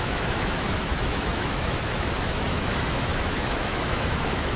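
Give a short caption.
Large waterfall's water crashing into its plunge pool: a loud, steady, unbroken rush of water.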